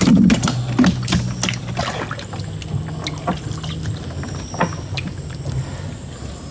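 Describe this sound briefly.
A gillnet being pulled up by hand over the side of a small wooden boat: water trickling and dripping off the mesh.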